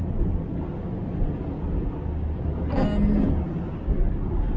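Steady low road and engine rumble inside a moving car's cabin, with a brief short sound about two and a half seconds in.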